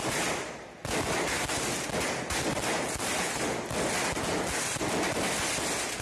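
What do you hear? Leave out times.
Consumer fireworks cake firing shell after shell in rapid succession. Launch bangs and aerial bursts crackle almost without a break.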